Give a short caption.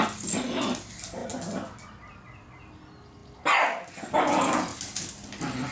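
A chihuahua growling and barking in short, irregular bursts while play-fighting with a cat.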